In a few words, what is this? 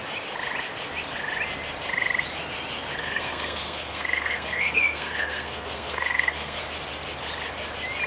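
frog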